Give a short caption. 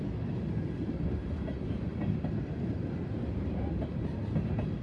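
Tank cars of a freight oil train rolling past: a steady rumble of steel wheels on rail, with frequent clicks as the wheels cross rail joints.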